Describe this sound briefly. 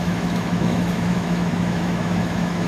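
A steady low machine hum with a hiss of room noise.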